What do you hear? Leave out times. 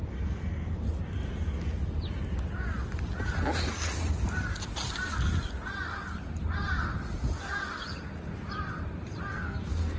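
Crows cawing.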